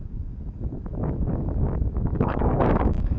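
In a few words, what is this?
road noise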